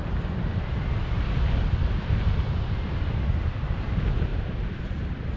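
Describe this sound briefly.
Airflow buffeting an action camera's microphone under a tandem paraglider in flight.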